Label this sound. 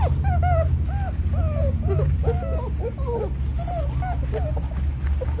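puppy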